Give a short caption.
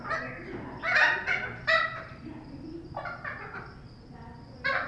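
Thick-billed parrot calling: short, loud calls repeated in bouts of several.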